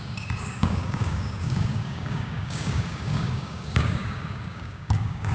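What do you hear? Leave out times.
A basketball bouncing again and again on a hardwood gym floor, with a few louder, longer rushes of noise at intervals.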